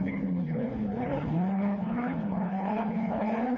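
Several Buggy1600 autocross buggy engines revving hard as the pack races past, their pitch rising and falling through the gears.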